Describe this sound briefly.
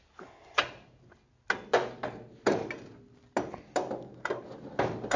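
Irregular metal clunks and knocks, about a dozen, each ringing briefly, as a steel tube section is pushed and wiggled into place between the VW chassis's rear torsion housings for a test fit. The piece is catching on something up front rather than sliding home.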